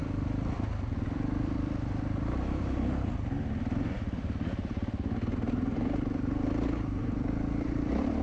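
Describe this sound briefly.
KTM 450 four-stroke enduro motorcycle's single-cylinder engine running while riding a rough trail, its pitch rising and falling as the throttle is opened and closed, with a few brief dips off the throttle.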